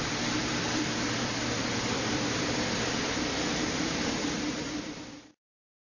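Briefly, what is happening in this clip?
Water-damage drying equipment, air movers and dehumidifiers, running with a loud steady fan rush and motor hum and whine.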